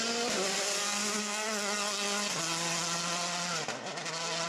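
A Citroën DS3 rally car's turbocharged four-cylinder engine pulling hard at high revs as the car passes and drives away. Its pitch drops in steps three times as it shifts up.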